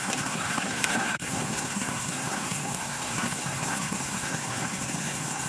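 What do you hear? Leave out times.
Steady rush of running water, as of water pouring from a pipe into a filled bathtub, with scattered small clicks; its texture shifts a little several times.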